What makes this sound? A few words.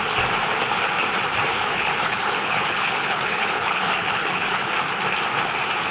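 applause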